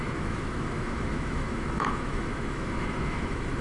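Low room noise with a faint high tick at the start and a single sharper click about two seconds in.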